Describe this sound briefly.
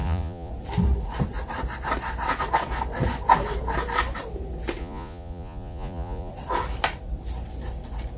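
Wool dauber rubbing leather dye into a leather case in faint, uneven strokes, with a few light knocks of the leather on the wooden board.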